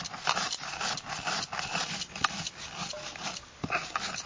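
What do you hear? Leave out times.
Dry-roasted coriander, fennel and cumin seeds being crushed coarsely with a stone pestle on a flat stone grinding slab (shil-nora).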